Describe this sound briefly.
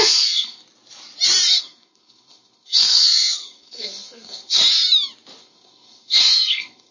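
A young kitten meowing over and over: about a dozen short, high meows with gaps between them.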